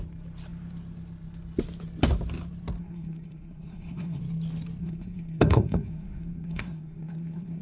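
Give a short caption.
A boat motor running steadily underneath a string of sharp knocks, scrapes and rattles as wire crab pots and bait are handled on the deck.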